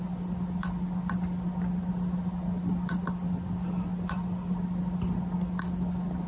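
Sharp, irregular clicks, about five in all, from the QCX-mini transceiver's rotary tune knob being turned and pressed to step into the setup menu, over a steady low hum.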